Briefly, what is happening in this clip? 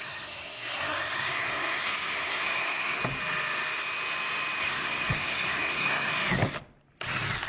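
Power drill running a 1/8-inch bit through a metal plate on a 4L80E transmission valve body to drill a pilot hole.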